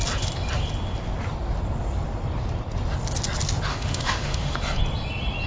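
A dog making short, high vocal sounds during play, including a thin whine near the middle, over a steady low rumble.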